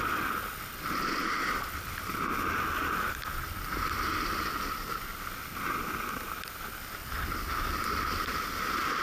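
Snowboard sliding and scraping over packed snow, a rushing hiss that swells and fades with each turn. A single sharp click comes about two-thirds of the way through.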